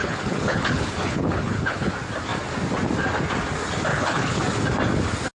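Wind blowing on the microphone over choppy sea water, a steady rough rumble and hiss. It cuts out completely for a moment near the end.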